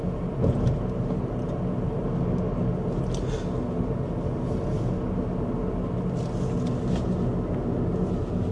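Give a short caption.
Car interior driving noise: steady engine hum and tyre road noise heard inside the cabin.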